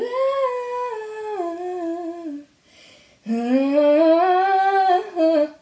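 A woman's voice sings unaccompanied in long held notes without clear words. There are two phrases, with a short pause for breath about two and a half seconds in.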